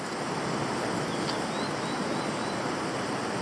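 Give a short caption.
Steady rush of a mountain river running over rocks, with a few sharp knocks.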